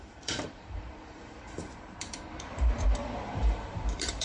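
Small metal clicks and taps of screws and a hand tool working on a Ford 8N carburetor body being screwed back together, with a few dull knocks about two and a half seconds in as the part is handled on the workbench.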